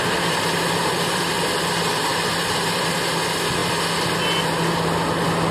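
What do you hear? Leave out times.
Heavy mining machinery running under work: a large diesel engine held at a steady speed, an even, constant drone with a steady low hum.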